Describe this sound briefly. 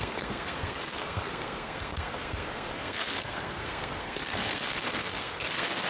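Foil crinkling and rustling as it is handled: a foil-wrapped packet being opened and a foil emergency blanket being spread and worked.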